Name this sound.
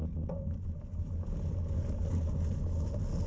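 bicycle riding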